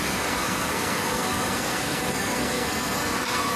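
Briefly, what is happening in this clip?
Automatic hydraulic baler running with a steady hum of motor and pump carrying several held tones.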